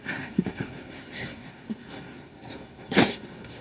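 Fabric rustling as a thin prayer rug is rolled up by hand: a few soft swishes, the loudest about three seconds in.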